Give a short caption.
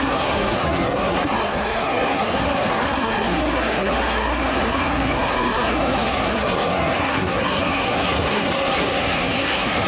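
Steady heavy diesel engine and hydraulic running of a Liebherr R980 SME front shovel digging and swinging, mixed with a BelAZ 7547 mining dump truck's engine as it moves into loading position.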